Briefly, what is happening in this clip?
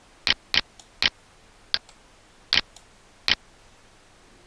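Computer mouse button clicks: about a dozen short, sharp clicks at irregular intervals, several in quick pairs, as the mouse is used to move a patient in an X-ray simulator.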